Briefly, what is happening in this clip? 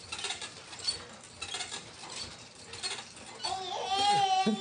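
Baby bouncing in a Fisher-Price Jumperoo: the frame's springs and hanging toys clink and rattle in a steady rhythm with each bounce.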